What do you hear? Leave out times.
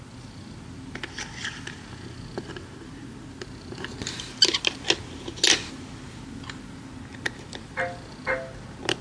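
Plastic Lego bricks being handled and snapped together: a string of sharp plastic clicks.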